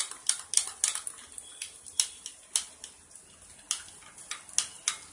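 Wire balloon whisk beating curd in a glass bowl, its wires clicking against the glass in an uneven rhythm of about three clicks a second.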